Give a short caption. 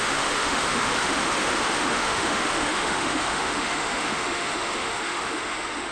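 Steady, loud rushing of running water, like a spa spilling over into a pool.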